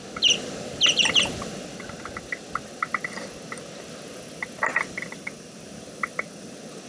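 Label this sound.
fishing reel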